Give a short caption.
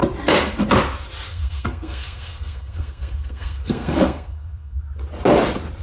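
Scattered clicks, knocks and rubbing from hands working on an electric hand planer set in a wooden jig: a wrench on the fittings, and wood and metal parts being handled and set in place.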